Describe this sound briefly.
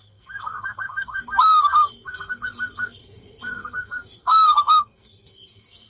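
Zebra dove (perkutut) cooing.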